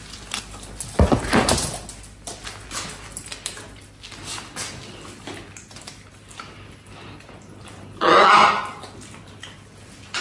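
A sharp knock about a second in, then one short, loud call from a pet animal about eight seconds in, with faint shuffling between.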